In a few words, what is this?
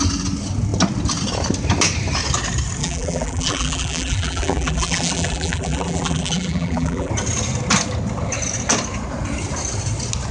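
miniature train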